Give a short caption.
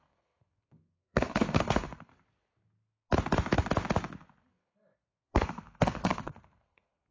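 Rifle fire during a competition stage.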